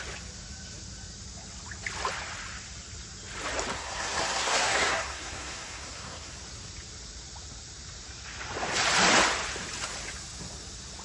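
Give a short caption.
Small waves washing in on the shore of a calm sea. A few soft surges swell and fade.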